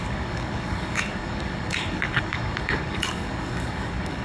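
Close-miked chewing of a mouthful of pancake, with a series of short sharp wet clicks, most of them bunched between two and three and a half seconds in.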